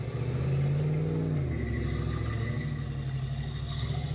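An off-road 4x4's engine revving as it drives on a spotter's go, rising in pitch about a second in and then holding steady, high revs.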